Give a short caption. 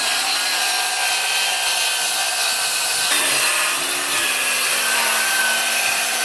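Circular saw running along a guide rail and cutting through a plywood sheet.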